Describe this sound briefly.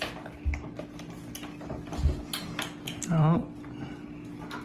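Playing cards being handled, drawn and laid on a wooden table: scattered soft taps and clicks.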